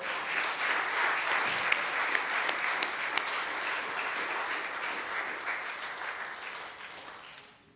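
Congregation applauding, the clapping dying away over the last couple of seconds.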